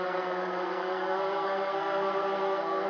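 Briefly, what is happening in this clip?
Ideafly MARS 350 GPS quadcopter's motors and propellers spinning up.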